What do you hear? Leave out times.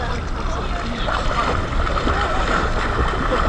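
Sea water splashing and sloshing close by as swimmers move through it, with a low wind rumble on the microphone.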